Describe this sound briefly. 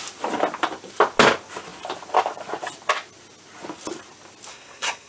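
Hand work on a scooter engine's crankcase: scattered clicks, taps and rustling as the starter wiring and small parts are handled.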